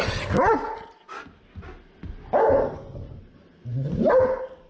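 A large dog barking excitedly while jumping about: three loud barks about two seconds apart, the last gliding up in pitch.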